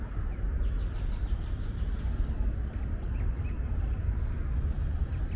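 Outdoor ambience: a steady low rumble with faint bird chirps and small ticks over it.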